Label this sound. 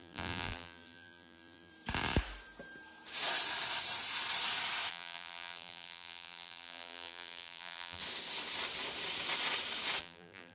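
welder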